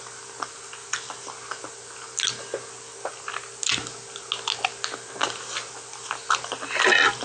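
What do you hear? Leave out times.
Close-up mouth sounds of someone biting and chewing ripe banana: irregular wet clicks and smacks.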